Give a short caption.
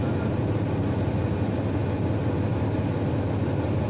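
2012 NABI 416.15 transit bus's diesel engine running steadily at a constant speed, with a steady low hum and no revving.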